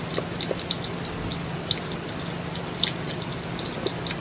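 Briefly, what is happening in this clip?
Mother cat and kittens grooming at close range.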